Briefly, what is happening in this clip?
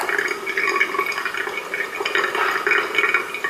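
Hot water poured in a thin stream onto coffee grounds in a paper-lined pour-over cone dripper, splashing and trickling, with brewed coffee dripping into the glass server below.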